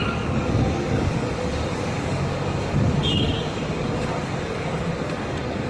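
Road traffic hum at an airport kerbside, steady throughout, with short high-pitched tones just after the start and again about three seconds in.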